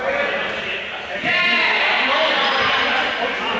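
Many players shouting and calling out over one another during a running game, echoing in a large sports hall. The voices get much louder a little before halfway.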